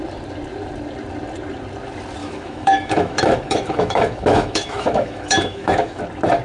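A pot of greens bubbling on a gas burner. From about two and a half seconds in, a metal spoon stirs the pot, clinking and scraping against its side in quick irregular knocks.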